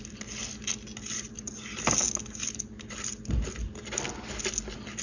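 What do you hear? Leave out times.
Wet soaked sticky rice pouring and pattering into a glass baking dish, with irregular small clicks and scrapes as the grains are pushed along the glass by hand and spatula.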